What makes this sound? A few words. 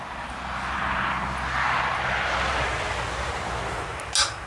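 fork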